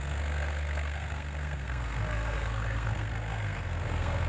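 Engine running with a steady low rumble.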